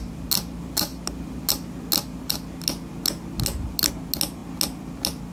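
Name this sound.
knife scraping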